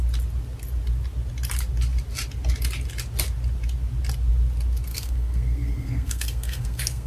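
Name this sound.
paper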